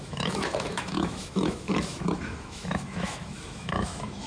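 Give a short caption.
A pen of domestic pigs grunting, a dense run of short grunts overlapping one after another.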